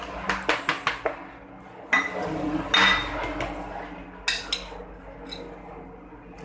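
Metal spoon knocking and clinking against a plastic mixing bowl and a plate while stirring batter and handling raw chicken pieces. A quick run of knocks comes about half a second in, then one loud ringing clink about two and a half seconds in, then a few lighter knocks.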